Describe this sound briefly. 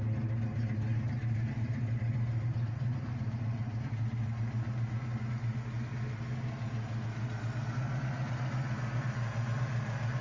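Carbureted Ford 302 (5.0 L) small-block V8 in a Fox-body Mustang idling steadily, fed by a Holley four-barrel carburetor.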